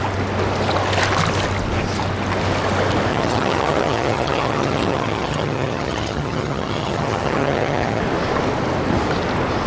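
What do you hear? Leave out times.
Small surf waves washing up onto a sandy beach, with wind on the microphone.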